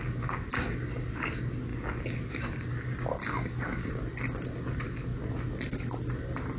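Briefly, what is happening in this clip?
Close-miked mouth sounds of a person chewing a McDonald's Filet-O-Fish sandwich.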